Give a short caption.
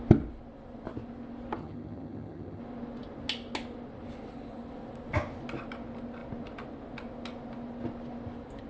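Mechanical keyboard with lubed Gateron Yellow linear switches, SA-profile keycaps and damping under the PCB being typed on.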